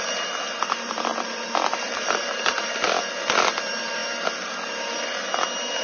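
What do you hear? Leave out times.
Electric hand mixer running at low speed, its beaters churning rice flour and warm sugar syrup into a thick batter, with scattered clicks and knocks.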